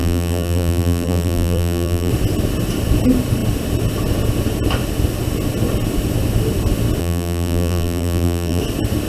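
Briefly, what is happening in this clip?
Steady low room hum.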